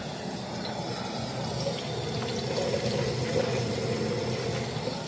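Sliced onions sizzling steadily in hot ghee in a kadai, being browned for a curry base.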